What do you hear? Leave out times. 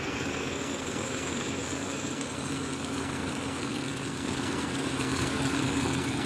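Massey Ferguson 241 DI tractor's three-cylinder diesel engine running steadily at a fixed speed while it drives a groundnut thresher, with the thresher's dense running noise mixed in. It grows a little louder.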